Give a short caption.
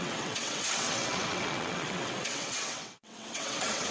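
Hydraulic closed-die forging hammer working hot steel.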